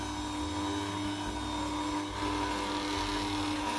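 Bosch stand mixer motor running at a steady whir, its beater mixing flour into a soft butter and salted-egg-powder cookie dough.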